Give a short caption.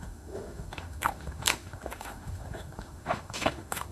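Close-miked chewing of soft chocolate-glazed sponge layer cake, with many sharp mouth clicks at irregular intervals.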